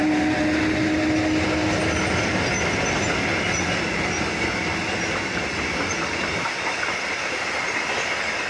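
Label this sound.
freight train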